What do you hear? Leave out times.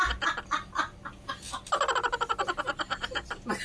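A woman laughing hard in long, high-pitched bouts.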